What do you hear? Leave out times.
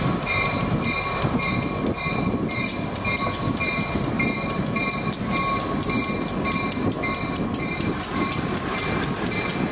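Cuyahoga Valley Scenic Railroad diesel passenger train arriving, with a warning bell ringing in steady, even strokes over the train's rumble.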